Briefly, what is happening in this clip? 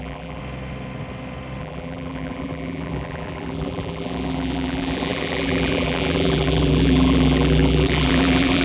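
Kubota KX015-4 mini excavator's small three-cylinder diesel engine idling steadily.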